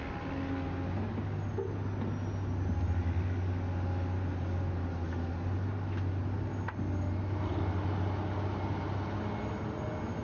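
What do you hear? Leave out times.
Truck engine running steadily, a low hum with a thin high whine that dips and rises above it.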